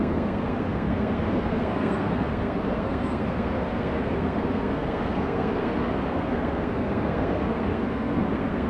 Corral, Chili - AMB CHAIHUÍN LARGE OCEAN SHORE FAR AIRY MS MKH MATRICED
This is a recording up from a hill located in Chaihuín. Mics are pointed towards the ocean. I used Sennheiser MS microphones (MKH8050 MKH30) and a Sound Devices 633.
Región de Los Ríos, Chile